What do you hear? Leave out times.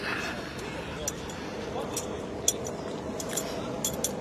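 Footsteps walking on dry, sandy dirt.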